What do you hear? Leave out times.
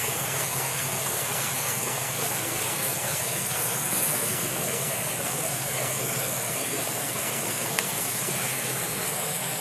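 Steady, even rushing noise of flowing creek water, with a faint low hum underneath.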